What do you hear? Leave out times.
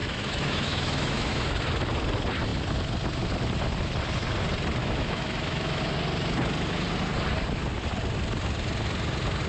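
Engine of a Sodi RT8 rental kart, a 390 cc single-cylinder four-stroke, running steadily and loudly as the kart laps, heard from a camera mounted on the kart.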